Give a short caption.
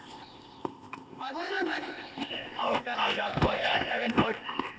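Voices calling out across an open cricket field.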